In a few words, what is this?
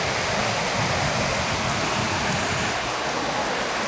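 rain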